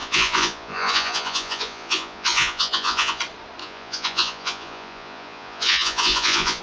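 Typing on a computer keyboard: quick runs of key clicks, with a pause of about a second a little past the middle.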